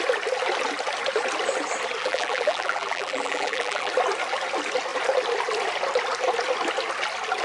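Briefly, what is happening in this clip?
Forest river flowing: a steady, continuous rush of running water, with a few faint high chirps now and then.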